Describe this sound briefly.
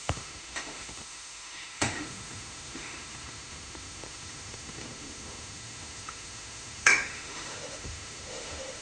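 Food sizzling in a hot frying pan while a metal spatula stirs it, knocking and scraping on the pan a handful of times.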